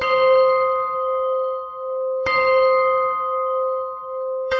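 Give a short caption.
Big Ben, the great hour bell of the Westminster clock tower, striking the hour.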